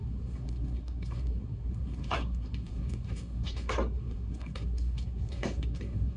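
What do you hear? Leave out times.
Clear plastic shrink wrap being peeled off a 4K Blu-ray case.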